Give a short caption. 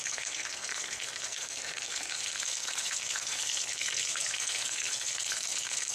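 Water trickling and splashing over rocks into a garden pond.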